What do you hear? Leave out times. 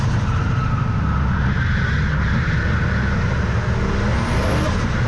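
Car engine running hard at speed, heard from inside the cabin as a loud, steady, deep rumble.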